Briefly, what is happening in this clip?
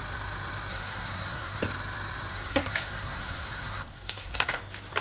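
Chef's knife chopping through cooked meat onto a wooden cutting board.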